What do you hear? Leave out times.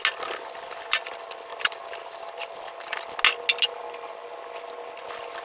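Irregular sharp clicks, clinks and knocks as a bare cast-iron drill press head is handled, turned over and rubbed down with a rag on a wooden bench, over a faint steady hum.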